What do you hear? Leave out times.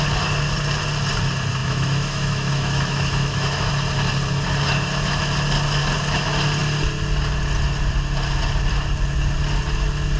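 Multi-seat ATV's engine running steadily under way, with the rush of riding over rough ground.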